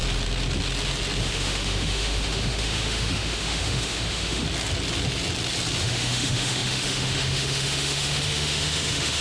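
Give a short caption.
Heavy rain falling on a moving car's windshield and roof, heard from inside the cabin, over the low steady hum of the car driving.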